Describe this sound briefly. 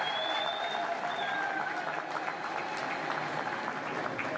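Large crowd of graduates applauding and cheering in a hall.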